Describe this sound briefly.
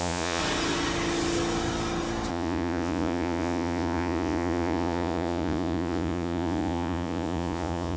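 New York City subway train at the platform, giving off a steady multi-tone hum over a rumble.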